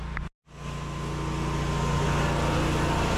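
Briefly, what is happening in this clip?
An 8 gpm pressure washer's engine running steadily, with the hiss of the wand spraying soap mix onto vinyl siding.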